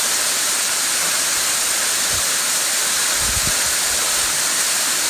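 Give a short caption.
Waterfall pouring down a rock face and splashing into a pool: a steady hiss of falling water. A few short, low buffets of wind on the microphone break in now and then.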